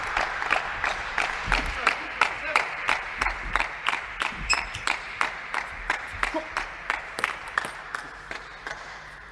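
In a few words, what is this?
clapping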